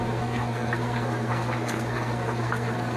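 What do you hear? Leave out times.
Chicken noodle soup being ladled from a steaming pot into a bowl: liquid pouring and dribbling, with a few light ticks of a wooden ladle against the pot and bowl, over a steady low hum.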